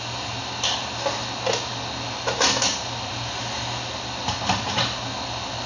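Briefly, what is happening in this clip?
Plastic blender jar being handled and fitted onto its motor base: a series of plastic knocks and clicks.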